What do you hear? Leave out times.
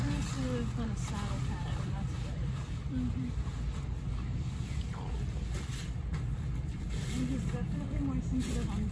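A steady low rumble throughout, with a faint, soft voice murmuring now and then.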